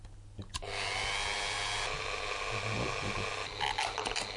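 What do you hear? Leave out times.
A toy's small electric motor on a high-voltage supply whining.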